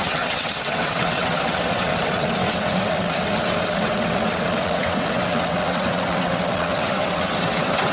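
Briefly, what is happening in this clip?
Bobcat skid steer's diesel engine running steadily under load, driving a TEAMCO Snowblast 6600AR snowblower attachment, with a dense rushing hiss from the blower throwing snow.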